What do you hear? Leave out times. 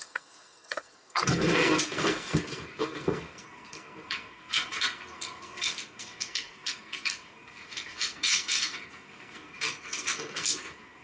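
Metal parts of a bolt-on rear bicycle carrier rack clinking, rattling and clicking as the rack and its clamp and stays are handled and fitted to a mountain bike.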